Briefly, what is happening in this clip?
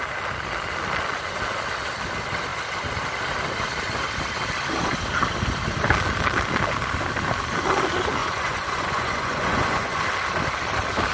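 Motorcycle engine running steadily while riding, with wind rushing over the microphone.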